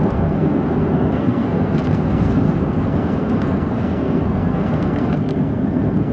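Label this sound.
car interior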